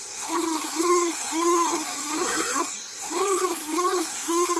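FPV quadcopter's brushless motors and propellers whining, heard through the onboard air unit's microphone. The pitch rises and falls about every half second with the throttle, with one quick climb and drop about two and a half seconds in.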